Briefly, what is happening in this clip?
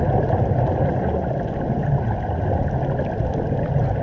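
Steady, muffled underwater rushing and bubbling, recorded inside a waterproof GoPro housing beneath the sea, with air bubbling out of air-fed diving helmets supplied through hoses from the surface.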